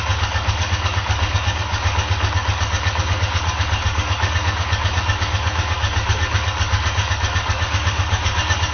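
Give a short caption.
Honda CGL 125's single-cylinder four-stroke engine running steadily at idle, with an even, rapid exhaust beat.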